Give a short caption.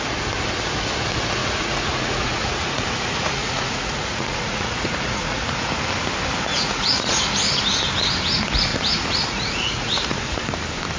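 Steady rain falling through trees.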